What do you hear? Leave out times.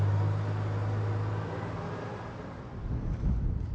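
International Harvester tractor towing a trailer drives past.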